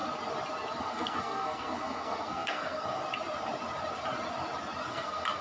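Chicken deep-frying in a large aluminium wok of hot oil, sizzling steadily. A metal ladle knocks against the wok twice, about two seconds in and again near the end.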